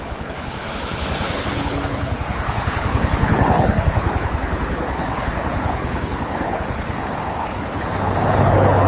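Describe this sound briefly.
City street traffic: cars passing by over a steady background rush.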